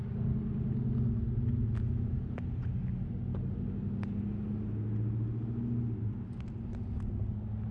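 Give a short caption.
A motor vehicle engine running with a low, steady rumble whose pitch shifts slowly up and down, with scattered light clicks over it.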